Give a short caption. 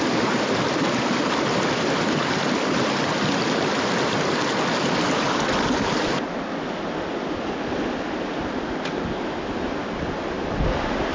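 Fast river water rushing over rocks in turbulent whitewater, a steady rush close to the microphone.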